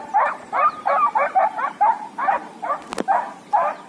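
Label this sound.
hound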